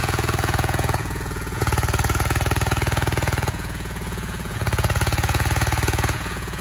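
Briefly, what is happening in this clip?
Single-cylinder diesel engine of a công nông farm tractor working hard under load.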